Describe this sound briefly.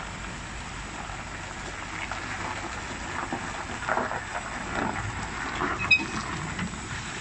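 Diesel engine of a heavy prime mover, a non-turbo engine, running as it tows a lowboy trailer away on a dirt track.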